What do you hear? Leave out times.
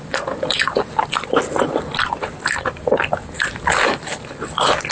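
Crunching and chewing of crisp, sesame-coated pumpkin cakes: a quick, irregular run of crackles as the crust is bitten and chewed.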